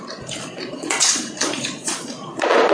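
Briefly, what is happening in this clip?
Close-miked eating by hand: fingers tearing grilled chicken, chewing, and light clinks and scrapes on plates, as a run of small clicks and crackles.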